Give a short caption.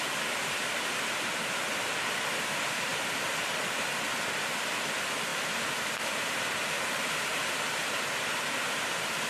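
Waterfall cascading down a rocky slope.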